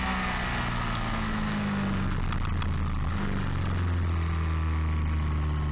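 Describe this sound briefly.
Motorcycle engine running hard under throttle, heard from on board the bike.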